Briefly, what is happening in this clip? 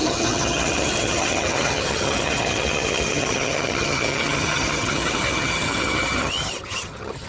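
Power ice auger drilling a hole through lake ice.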